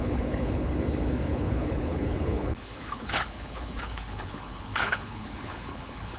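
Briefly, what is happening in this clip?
Tropical forest ambience: a steady high-pitched insect drone throughout.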